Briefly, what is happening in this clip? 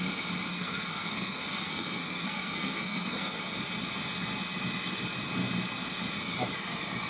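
Servo-driven film slitting and rewinding machine running at a steady speed: a low hum with several high whining tones over a hiss.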